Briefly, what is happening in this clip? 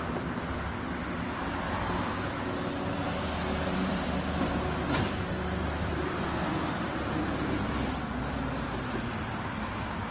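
Street traffic at an intersection.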